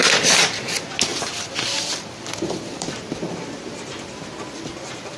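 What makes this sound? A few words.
paper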